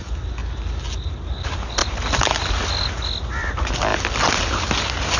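Corn leaves rustling and brushing past as someone moves quickly through a cornfield, over a low rumble of wind on the microphone. Two sharp knocks of handling or footfall stand out, the second, just under four and a half seconds in, the louder.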